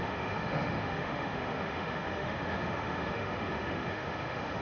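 Freight train of bogie hopper wagons rolling past at steady speed: a continuous noise of steel wheels running on the rails, with no distinct rhythm of joints.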